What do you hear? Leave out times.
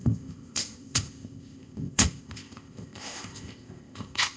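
Casino chips clicking as they are set down and gathered on a felt table.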